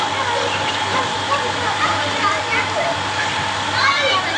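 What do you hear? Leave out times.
Children calling and shouting while playing in a swimming pool, over a steady background of voices and water noise.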